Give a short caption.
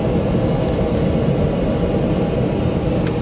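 Cessna 208B Grand Caravan's single PT6A turboprop engine and propeller running, heard from inside the cabin as a loud, steady drone.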